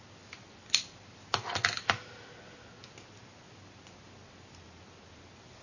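Small plastic clicks from handling and uncapping a Lancôme Maquicomplet concealer tube: a few sharp clicks, with a quick cluster of them about one and a half seconds in and fainter ticks after.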